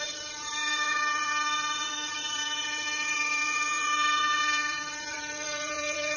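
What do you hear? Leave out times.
CNC wood router spindle running with a steady high whine while its bit cuts a wooden door panel. The cutting noise dips briefly a few times as the head moves.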